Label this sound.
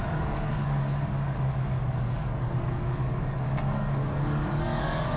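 race car engine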